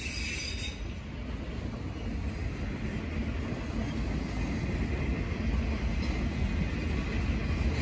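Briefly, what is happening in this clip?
Freight train cars rolling past.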